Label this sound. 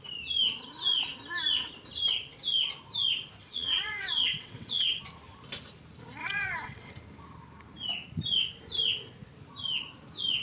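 cat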